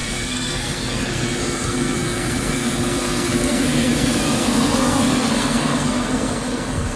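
LNER InterCity 225 passing: Mark 4 coaches rolling by, then the Class 91 electric locomotive at the rear. A rushing rail noise carries a steady hum that grows louder as the locomotive goes by near the end.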